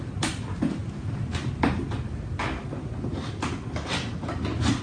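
Hands opening a small cardboard retail box, prying up its top flap: a string of short, irregular cardboard scrapes and clicks.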